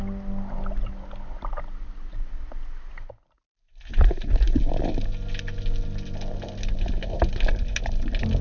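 Water noise picked up by a diver's action camera, at the surface and then underwater, over a steady low hum, with scattered clicks and one sharp knock just after a brief dropout to silence at a cut between clips.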